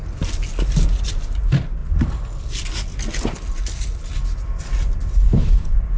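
Cardboard boxes being picked up and loaded into a van: scattered knocks and footsteps, with a louder thump about five and a half seconds in, over a low steady rumble.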